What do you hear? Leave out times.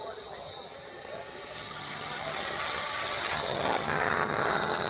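Align T-Rex 600E electric RC helicopter in flight: a high whine from its motor and drivetrain over the buzz of the rotor blades. The pitch sweeps up and down as it manoeuvres and passes, louder on the close passes.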